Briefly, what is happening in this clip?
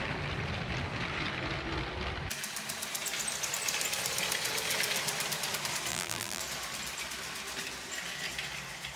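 LEGO Maersk freight train 10219 running on plastic LEGO track, its Power Functions train motor whirring and the wheels clattering rapidly.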